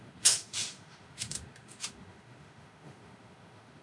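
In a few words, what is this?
air rifle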